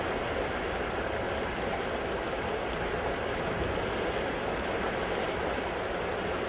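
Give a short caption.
River water rushing and splashing over rocks in a steady flow.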